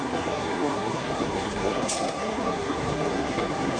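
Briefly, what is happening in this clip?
Passenger coaches rolling slowly past as the train is backed, their wheels running on the rails with sharp clicks now and then over a steady rumble and hum.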